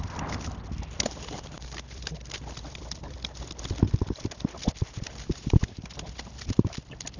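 Hands pulling grass and weeds out of a gravel border, loose pebbles clicking and knocking against each other and the pavers in irregular clusters, busiest in the second half.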